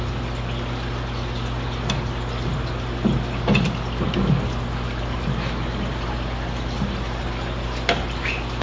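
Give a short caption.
Water sloshing and dripping as a mesh fish net is swept through an aquarium tank, with scattered splashes.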